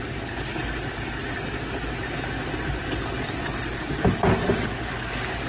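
Steady hiss of a pot of curry coconut sauce simmering as corn cobs are added, with a short clatter of loud knocks about four seconds in.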